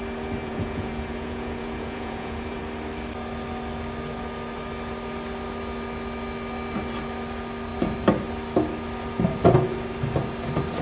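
Electric coolant pump humming steadily as it circulates fresh coolant through the car's cooling system. In the last few seconds several sharp knocks and clatters sound over it.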